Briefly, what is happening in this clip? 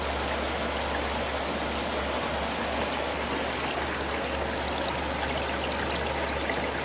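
Steady rush of water pouring from a return pipe into a large fish tank.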